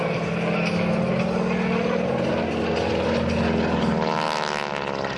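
North American T-6 Texan's 600-horsepower Pratt & Whitney R-1340 nine-cylinder radial engine and propeller running at high power through an aerobatic pass. The pitch rises as it closes, then drops at the loudest point about four seconds in, and the sound eases as it passes away.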